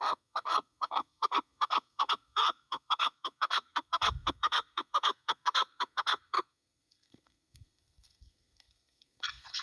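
Chukar partridge calling a fast run of short clucking notes, about four to five a second, which stops about six and a half seconds in. A rustling noise follows near the end.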